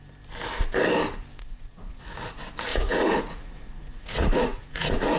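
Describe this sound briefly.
Chef's knife thinly slicing a red onion on a wooden cutting board.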